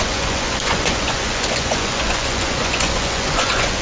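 Typing on a computer keyboard: scattered, irregular key clicks over a steady background hiss.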